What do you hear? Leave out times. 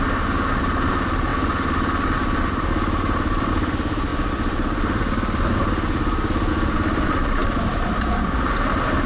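Suzuki DR650's single-cylinder engine running at a steady pace while the bike is ridden along a gravel road, with a continuous low rumble beneath it.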